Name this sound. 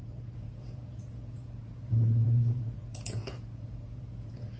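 mouse click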